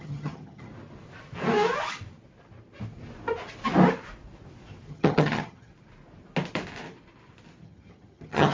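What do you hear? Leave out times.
Latex balloon squeaking and rubbing under a person's weight as they sit and bounce on it, in several separate strains, some rising in pitch.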